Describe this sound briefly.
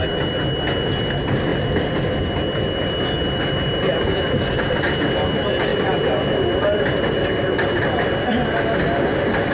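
An R42 subway car running along elevated track: a steady, loud rumble of wheels on rail and car noise.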